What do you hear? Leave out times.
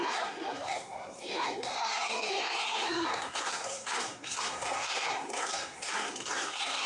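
A group of young children singing and shouting together.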